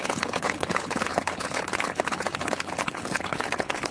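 A crowd applauding: many hands clapping in a dense, irregular patter.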